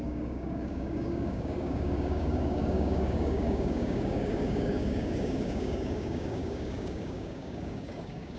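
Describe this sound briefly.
Two diesel shunters, a BR Class 11 leading a Class 08, departing.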